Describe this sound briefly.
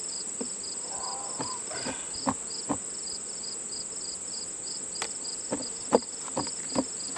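Insects in the grass keep up a steady high trill.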